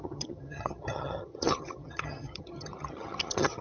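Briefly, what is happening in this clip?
Close-miked eating sounds of a person eating curry gravy with his fingers: wet chewing and smacking with many irregular sharp mouth clicks, while his fingers wipe the gravy off a plate.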